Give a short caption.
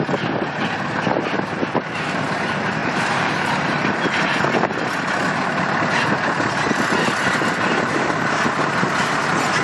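Diesel engine of a semi-tractor running steadily at low speed as the truck and its box trailer back slowly around a curve.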